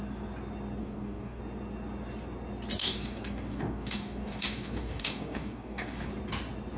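A few sharp clicks and knocks, about five of them in the second half, over a steady low hum. These are the parts and hand tools being handled while a Mercruiser Alpha One stern drive is worked up into position on the boat.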